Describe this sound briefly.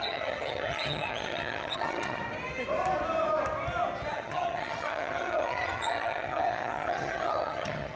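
A basketball bouncing on the hardwood gym floor during play, with many short knocks, under the voices of players and spectators, echoing in the large gym.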